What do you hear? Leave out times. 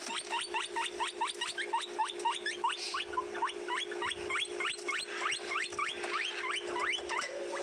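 Guinea pigs wheeking.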